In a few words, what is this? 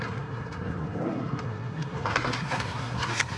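fish splash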